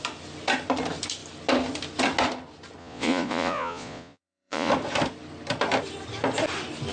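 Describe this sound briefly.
Plastic milk jug, soda bottles and juice cartons knocked and set down on the plastic door shelves of a refrigerator: a run of irregular clunks and clicks.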